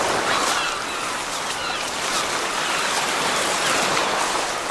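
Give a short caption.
Sea surf washing on a shore, with wind.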